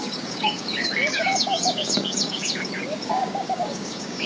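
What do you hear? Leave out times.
Countryside wildlife ambience.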